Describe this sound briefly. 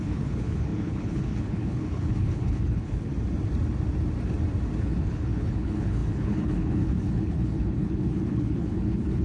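Cabin noise of a Boeing 757-200 landing, heard from a window seat over the wing: a steady low rumble.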